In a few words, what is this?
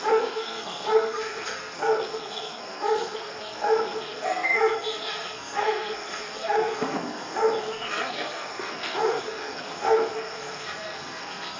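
dog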